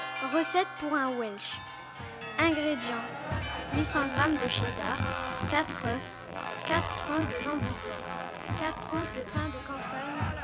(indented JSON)
{
  "title": "Rue Duguesclin, Lens, France - \"On s'dit Quoi ?\" Installation sonore dans les jardins du Louvre Lens - été 2020",
  "date": "2020-07-15 14:32:00",
  "description": "\"On s'dit Quoi ?\"\nInstallation sonore dans les jardins du Louvre Lens - été 2020\nCommande du Louvre-Lens\nTeaser de l'installation.",
  "latitude": "50.43",
  "longitude": "2.80",
  "altitude": "45",
  "timezone": "Europe/Paris"
}